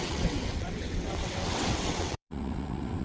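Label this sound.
dam spillway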